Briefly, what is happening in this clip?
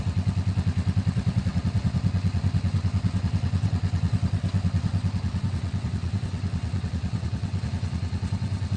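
Honda CB500X's parallel-twin engine idling steadily through its stock muffler, which has been cut open and modified.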